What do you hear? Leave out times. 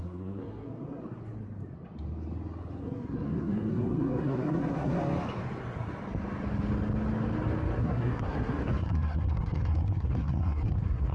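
A 2016 Ford Focus RS's 2.3-litre turbocharged four-cylinder engine, heard from inside the cabin. After two short revs, it pulls away hard from a stop, the revs climbing and dropping at each upshift.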